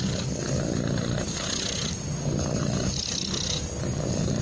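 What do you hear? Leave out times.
Siberian kitten purring softly while being stroked under the chin.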